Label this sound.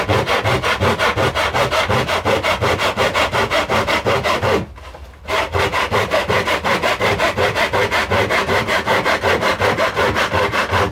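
hand saw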